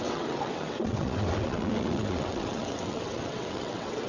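An aerial firework shell bursting with a sharp boom about a second in, followed by a low rumble that rolls away over the next couple of seconds, over steady background noise.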